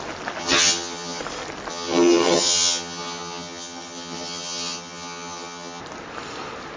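A portable gas burner's knob turned off with one sharp, loud click about half a second in, cutting the flame under the boiling stew. A short breathy puff follows, then only faint low noise.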